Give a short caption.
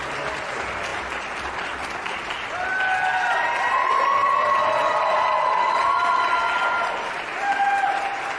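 Concert audience applauding steadily in a hall after a performance, with voices calling out over the clapping.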